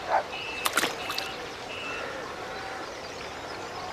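A string of short, high-pitched animal calls, one every half second or so, that stop about two seconds in, over a faint background hiss, with a couple of sharp clicks about a second in.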